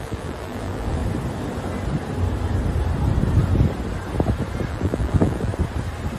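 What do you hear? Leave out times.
Wind buffeting the microphone in uneven gusts over the rushing water of a ship's wake.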